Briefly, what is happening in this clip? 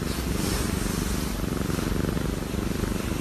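A domestic cat purring steadily as its cheek and head are stroked, the purr of a contented cat.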